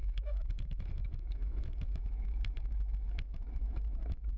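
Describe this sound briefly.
Cyclocross bike ridden over a bumpy dirt trail: a heavy, steady low rumble of wind and vibration on the handlebar microphone, with frequent rattles and knocks from the bike over the rough ground.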